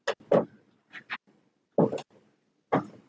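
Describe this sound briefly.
Dry-erase marker writing on a whiteboard: irregular clusters of short taps and strokes as the tip strikes and drags across the board.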